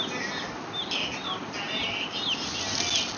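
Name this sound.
chicks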